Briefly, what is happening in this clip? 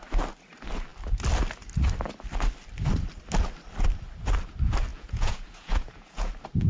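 Footsteps of a walker crunching on a dry dirt and gravel trail at a steady pace.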